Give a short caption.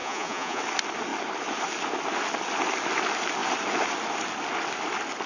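Spasmodic Geyser erupting: hot water splashing and churning steadily out of its vents.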